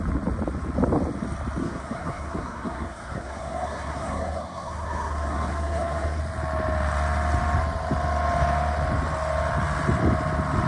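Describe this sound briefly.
John Deere 7320 tractor's six-cylinder diesel engine running as the tractor drives and turns, with a steady whine over the engine that shifts in pitch a few times.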